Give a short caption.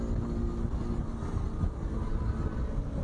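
Bajaj Pulsar RS 200 single-cylinder engine running at road speed, with strong wind noise on the microphone.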